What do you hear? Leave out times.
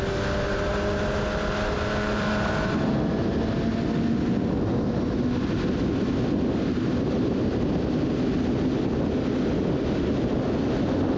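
Sport motorcycle's engine running at freeway speed, a steady drone whose pitch climbs slowly as the bike gathers speed, under a heavy rush of wind noise.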